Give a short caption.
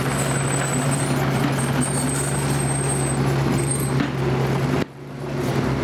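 Engine of heavy construction machinery running steadily, with scattered clanks on top.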